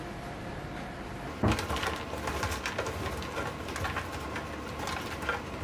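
A sharp knock on a wooden cutting board about one and a half seconds in, then a block of cheese grated on a metal box grater in irregular scraping strokes.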